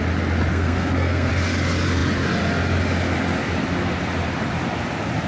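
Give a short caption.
Road traffic along a seafront street.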